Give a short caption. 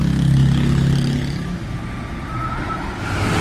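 A motor vehicle's engine runs close by.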